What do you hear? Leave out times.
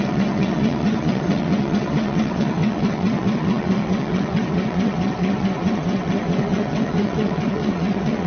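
Diesel locomotive engine idling steadily with a fast, even throb.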